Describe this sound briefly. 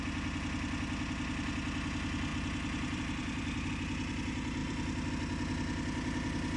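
Diesel engine of a 150-ton Coles crane running steadily.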